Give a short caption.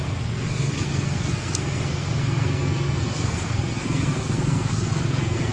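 Steady low hum and rumble of background noise.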